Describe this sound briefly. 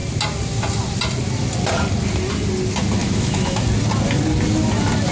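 Meat frying and sizzling on a gas flat-top griddle.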